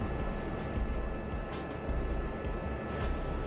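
Helicopter cabin noise in cruising flight: the steady drone of the engine and rotor with a low, pulsing throb and a few faint steady whines above it.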